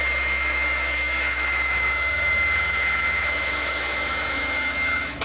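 Handheld hair dryer blowing on wet hair: it comes on, runs with a steady rushing air noise and a thin high whine, then cuts off sharply just before the end.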